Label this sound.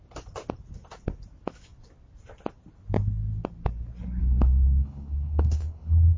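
clicks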